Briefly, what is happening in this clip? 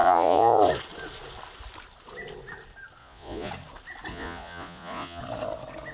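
A spotted hyena calls out loudly in repeated bursts, and African wild dogs snap and call around it as they mob it in shallow water, with splashing.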